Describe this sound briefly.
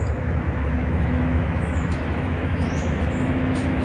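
A few short, high bird chirps over a steady low rumble with a faint hum.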